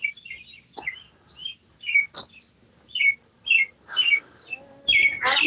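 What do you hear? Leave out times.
Birds chirping outdoors in short, scattered calls, faint, with a few small clicks.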